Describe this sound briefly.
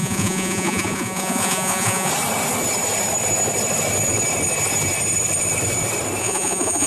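Mil Mi-2 helicopter flying low overhead, its twin turboshaft engines giving a steady high whine over the rotor noise.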